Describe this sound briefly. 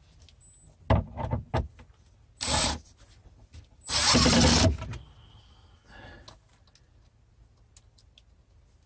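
Cordless drill running in several short bursts.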